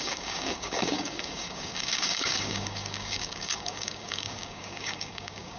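Hand trowel and hand working loose garden soil to plant a bulb: a run of soft scrapes and crackles of soil and leaves, loudest about two seconds in.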